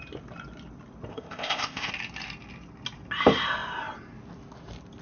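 A person gulping a dark soft drink from a glass, with a few wet swallowing clicks, then about three and a half seconds in a loud breathy "ah" of an exhale that falls in pitch.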